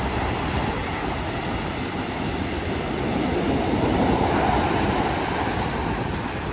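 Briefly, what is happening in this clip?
High surf breaking on a bathing beach.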